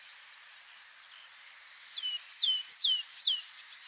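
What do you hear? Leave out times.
Willow tit singing: runs of four or five clear, descending whistled notes in quick succession, repeated several times.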